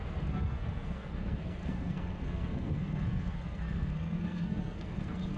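Off-road 4x4 vehicle's engine running as it drives on, with a short high beep repeating about once a second.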